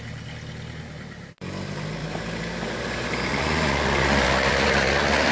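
Pickup truck engine running at low revs as it moves off along a dirt track. After a cut, a truck's engine and tyre noise grow steadily louder as it drives up close, ending in a loud rush as it passes right by.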